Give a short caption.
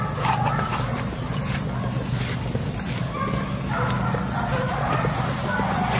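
Several dogs playing together on grass and bare dirt: scattered paw steps and short scuffling sounds over a steady low hum.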